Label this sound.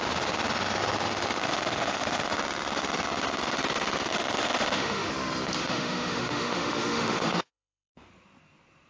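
gunshot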